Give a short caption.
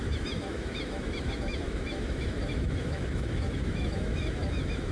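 Birds calling over a steady rushing noise.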